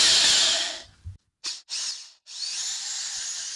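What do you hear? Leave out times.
Electric drill boring through the white plastic strain-relief junction of a MagSafe charger cable, held in pliers.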